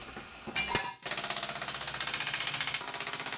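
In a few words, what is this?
impact wrench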